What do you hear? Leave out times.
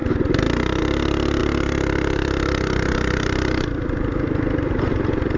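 Harbor Freight Predator 212cc single-cylinder four-stroke engine on a Baja mini bike running under throttle while riding.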